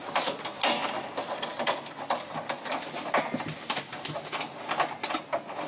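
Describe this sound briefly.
Irregular clicks, taps and light scrapes of electrical wires and a screwdriver being worked inside a metal breaker panel.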